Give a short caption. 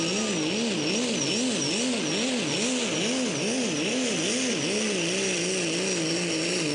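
A Limited Pro class turbo-diesel pickup engine runs flat out, hauling a pulling sled.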